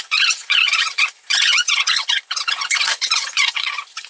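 Metal drawer slides of the Xerox Alto's backplane chassis squeaking as the chassis is pushed into the cabinet: a run of short, wavering, high-pitched squeals with a few brief pauses.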